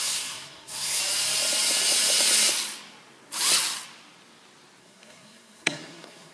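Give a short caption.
Twin small plastic-geared DC motors of a robot car whirring in stop-start bursts as it drives and turns.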